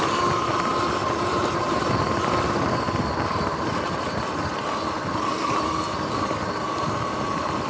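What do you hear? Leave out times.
Sur-Ron X electric dirt bike riding at a steady pace: a steady electric motor and drivetrain whine that drifts slightly up and down in pitch, over a constant rush of wind and tyre noise.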